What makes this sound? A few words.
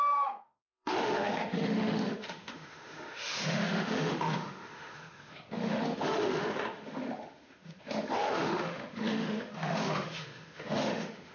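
leopard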